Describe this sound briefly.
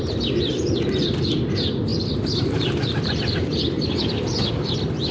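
Pigeons bathing in a shallow tray of water, flapping their wings and splashing, with pigeons cooing steadily throughout.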